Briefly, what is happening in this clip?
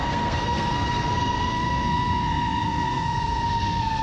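FPV quadcopter's motors and propellers whining in a steady tone over a low rumble of rushing air.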